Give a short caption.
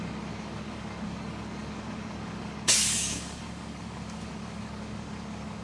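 A heavy truck-type engine idling steadily.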